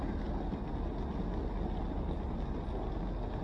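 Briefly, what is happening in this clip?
City street traffic: a steady hum of passing vehicles with a few faint brief clicks.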